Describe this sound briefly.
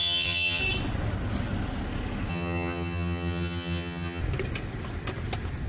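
Road traffic passing with a steady rumble, and vehicle horns tooting several times.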